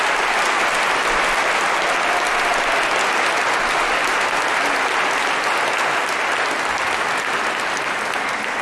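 Audience applauding, a dense steady patter of clapping that begins to ease off near the end.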